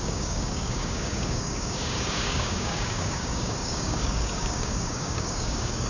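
Steady low outdoor background rumble, with no distinct events.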